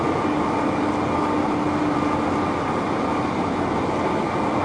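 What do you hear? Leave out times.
Ferry's diesel engines and machinery droning steadily as it manoeuvres close in, with several held tones over the rumble.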